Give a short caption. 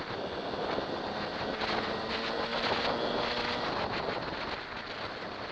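Dirt bike engine running hard as it is ridden along a trail, with heavy wind noise on the on-bike microphone.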